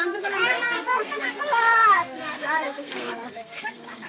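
Several women's and children's voices talking and calling out over one another, with one voice rising loudest about two seconds in.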